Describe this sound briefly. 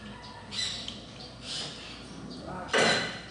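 Metalwork sounds during arc welding on a steel frame: a few sharp knocks.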